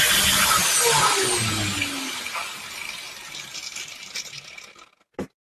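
Angle grinder with a 125 mm cutting disc, mounted in a homemade chop-saw stand, switched off after a cut and spinning down: its whine falls in pitch and fades away over about five seconds. A small click or two follow near the end.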